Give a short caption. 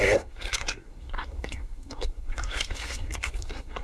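Eggshells crackling and crunching as boiled eggs are cracked and peeled by hand, close to the microphone, with a few louder knocks now and then.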